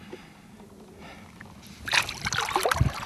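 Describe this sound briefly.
Lake water splashing and sloshing as a musky is lowered over the side of a boat and released.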